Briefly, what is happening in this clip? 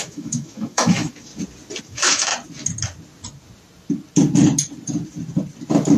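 Scattered clicks and rustles of a small hand tool working on the ends of electrical cable, with the cable being handled and pulled.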